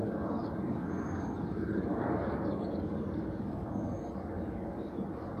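Airplane taking off from a nearby airport: a steady broad rushing rumble that eases off slightly near the end.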